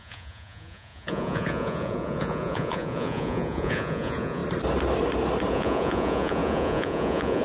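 A steady noise from a wok on a gas stove starts suddenly about a second in, with scattered clinks of a steel ladle stirring chow mein noodles in the wok. From about four and a half seconds in, a chef's knife chops carrots on a plastic cutting board, about two even knocks a second.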